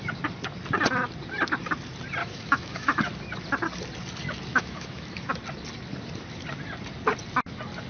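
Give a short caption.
Chewing and lip-smacking from people eating roast chicken with their hands, many short wet clicks, while chickens cluck in the background.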